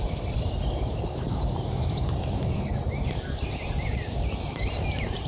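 Wild birds chirping faintly in short rising and falling calls over a louder, uneven low rumble.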